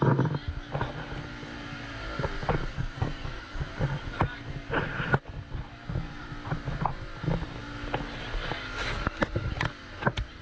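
Boat engine running steadily, with wind buffeting the microphone and irregular short knocks and thumps.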